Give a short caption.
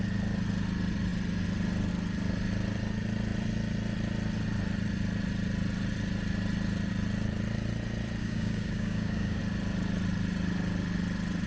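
Small motorboat engine running steadily at a constant speed, a low, even hum that neither rises nor falls.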